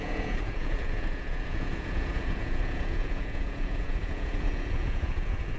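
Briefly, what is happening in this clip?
Honda CRF300L Rally's single-cylinder four-stroke engine running under way, its pitch rising and falling with the throttle. Under it is a constant low rumble of wind on the microphone.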